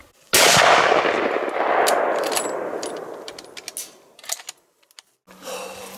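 A single shot from a .243 Tikka T3 Lite bolt-action hunting rifle about half a second in, its report rolling away over about three seconds. A few sharp small clicks follow.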